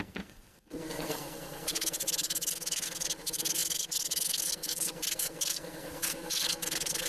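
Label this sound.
air compressor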